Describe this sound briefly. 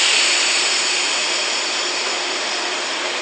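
JR West 115 series electric train running on the rails, a steady rushing noise.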